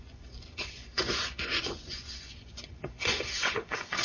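Pages of a picture book being handled and turned: faint paper rustling, louder for a moment about three seconds in.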